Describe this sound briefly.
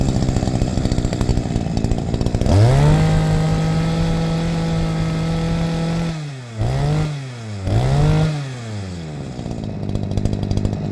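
Robin 20 cc two-stroke brush cutter engine pull-started, catching at once and idling.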